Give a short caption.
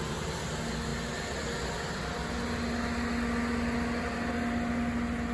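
Caterpillar 319D tracked excavator's diesel engine running steadily as it digs, its note shifting with the load. A few sharp knocks come through over the engine.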